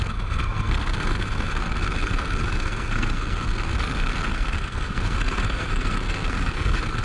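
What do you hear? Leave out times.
Fire engine driving at road speed: heavy wind and road noise on the outside-mounted microphone over the engine running.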